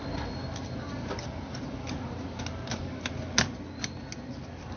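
Irregular sharp clicks and small snaps of plastic and a thin prying tool as a laptop LCD panel is worked free of its glued lid frame and lifted out. The loudest snap comes about three and a half seconds in.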